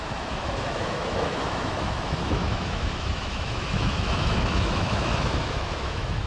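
Ocean swell surging and washing over granite rocks just below, with wind buffeting the microphone. One surge swells up around the middle.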